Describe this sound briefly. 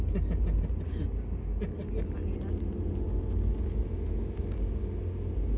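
Steady low rumble of a car's engine and tyres on a paved road, heard from inside the cabin while driving, with a faint hum running underneath.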